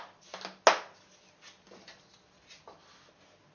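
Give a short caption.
Sharp knocks and clicks of a pine board being laid on a wooden worktable and held down with toggle clamps.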